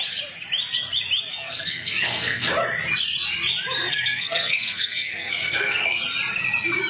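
Many caged songbirds singing at once, a dense, unbroken tangle of overlapping whistles and chattering calls, with people's voices underneath.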